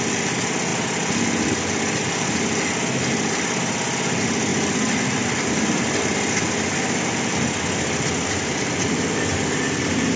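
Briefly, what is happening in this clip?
Richpeace multi-head computerized embroidery machine running, its needle heads stitching in a steady, unbroken mechanical run with a high hiss over it.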